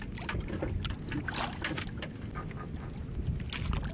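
Wind buffeting the microphone and water lapping against a small wooden outrigger boat's hull, with scattered light knocks and clicks of handling in the boat.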